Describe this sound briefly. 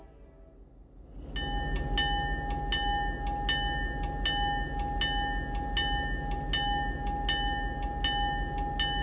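Locomotive horn sounds two short blasts over a running diesel engine, the signal that the train is releasing brakes and proceeding.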